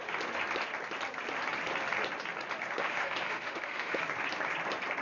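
Hall crowd applauding steadily, a dense patter of many hands clapping.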